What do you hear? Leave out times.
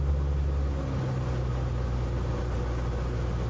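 Light training aircraft's piston engine and propeller droning steadily.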